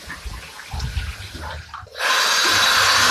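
Water running for about a second and a half, a steady hiss that starts abruptly just past the middle and cuts off suddenly. Faint low rumbling comes before it.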